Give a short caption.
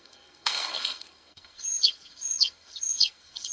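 Water scooped from a large clay jar and poured over fish in a pot, splashing in several bursts.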